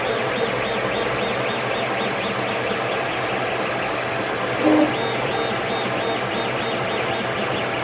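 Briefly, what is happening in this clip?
Creality CR-10S 3D printer running a print: a steady whir of its fans and motors, with faint shifting tones as the print head moves.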